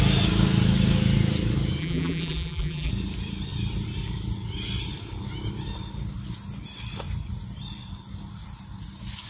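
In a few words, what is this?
vehicle engine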